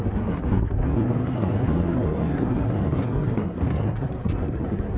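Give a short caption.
Mountain bike riding fast down a dirt trail: tyres rumbling over the ground, with many short clicks and knocks from the bike rattling over roots and bumps.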